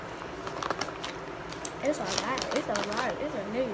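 Plastic candy bag crinkling in scattered short clicks as a hand picks gummies out of it. From about halfway, a person's voice, without clear words, rises and falls over it.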